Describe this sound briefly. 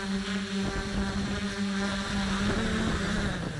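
Electric motors and propellers of a DJI F450 quadcopter setting down.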